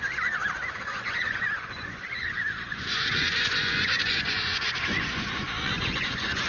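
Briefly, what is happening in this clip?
Emperor penguin colony calling.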